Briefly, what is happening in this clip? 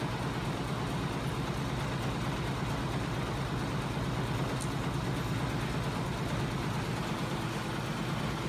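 Home-built flywheel-and-crankshaft machine driven by a 12 V electric motor, running steadily: a continuous mechanical hum and whir from the motor, spinning flywheel and crank linkages.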